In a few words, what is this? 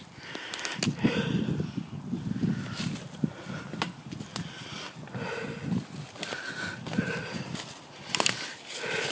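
breathing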